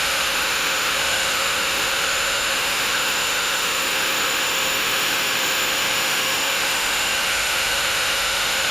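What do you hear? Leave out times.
A few light clicks.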